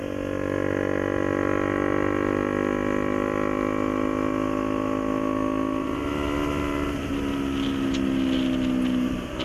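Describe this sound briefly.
KTM Duke 200's single-cylinder engine running at highway cruising speed. Its note rises gently.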